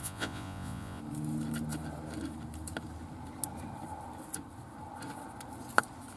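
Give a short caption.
Fabric wiring loom tape being handled and wrapped around a car seat's wiring harness: rustling and scraping with many small scattered clicks and a few sharper knocks.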